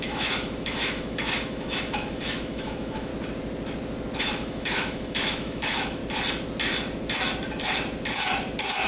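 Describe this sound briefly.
Hand file rasping across a small 4140 steel wedge in repeated even push strokes as its taper is trued up, over a steady low hum.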